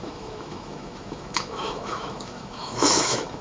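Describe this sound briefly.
A person eating curry udon with chopsticks: quiet chewing and small mouth clicks.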